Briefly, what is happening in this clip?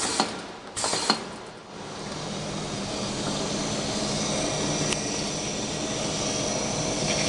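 Automatic box-sealing labeling machine running with a steady mechanical hum.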